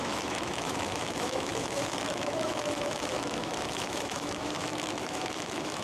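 Rainy city street ambience: a steady hiss of rain and passing traffic, with faint scattered ticks.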